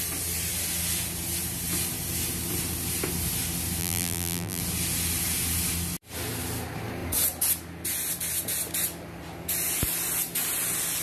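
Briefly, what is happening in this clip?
Hand sanding with 400-grit sandpaper on a primed panel, with quick rasping strokes, and after a cut black lacquer being mixed in a container.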